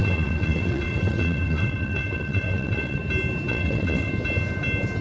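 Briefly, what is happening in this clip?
Mixed freight train of hoppers, boxcars and tank cars rolling through a grade crossing: a steady rumble of wheels on rail, over the continuous ringing of the crossing's warning bell.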